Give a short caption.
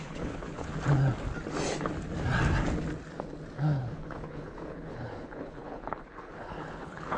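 Rigid fat bike rolling down a dirt and rock trail: wide tyres crunching over the ground with scattered clicks and rattles, and wind on the microphone.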